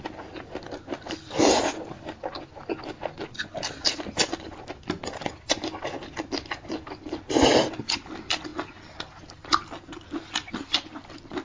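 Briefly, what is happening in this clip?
Close-up eating sounds: steady crunching and chewing of crispy deep-fried fish, broken by four loud slurps of noodles.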